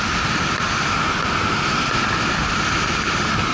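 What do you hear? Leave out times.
Steady open-air hiss with some wind on the microphone and a faint, steady high-pitched hum.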